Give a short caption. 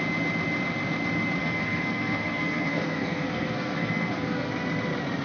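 Crane truck's engine running steadily with a constant high whine from the crane's hydraulics.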